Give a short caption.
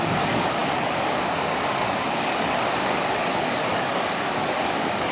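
Heavy storm surf breaking continuously: a steady wash of noise.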